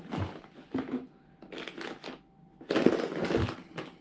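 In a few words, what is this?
crisp packet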